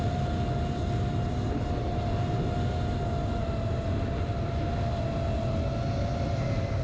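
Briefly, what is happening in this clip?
Electric motors of a 5-inch 6S FPV racing quadcopter whining at a steady high pitch, held near full throttle against a strong wind, with heavy wind rumble on the onboard camera's microphone.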